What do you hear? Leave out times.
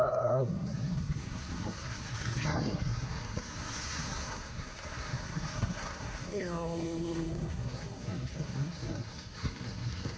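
Wind rushing over an action camera's microphone during a fast downhill ski run, a steady loud noise with a low rumble, mixed with skis hissing over wet snow.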